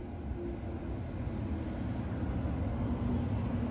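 Shinkansen Doctor Yellow inspection train (923 series) running through the station at high speed. Its rushing, rumbling noise slowly grows louder, and a faint low whine drops slightly in pitch.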